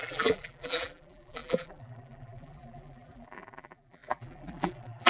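Leafy greens rustling as they are pushed by hand into a NutriBullet personal blender cup, then a few clicks. Near the end the NutriBullet's motor starts and runs loud and steady with a constant hum, blending a smoothie.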